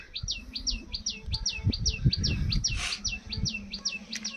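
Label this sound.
bird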